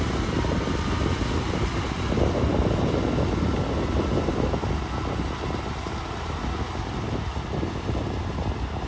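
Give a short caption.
Kubota M6040SU tractor's diesel engine running steadily under load as it drives a rotary tiller through wet paddy mud, heard from a distance.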